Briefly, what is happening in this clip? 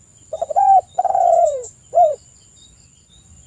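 Spotted dove (tekukur) cooing.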